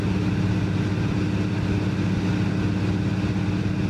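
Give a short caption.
De Havilland Canada DHC-2 Beaver floatplane's engine and propeller droning steadily in cruise, heard from inside the cabin.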